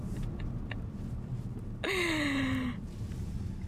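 Car cabin road and engine rumble while driving slowly. About halfway through comes a single drawn-out vocal sound from a person in the car, lasting about a second and sliding down in pitch.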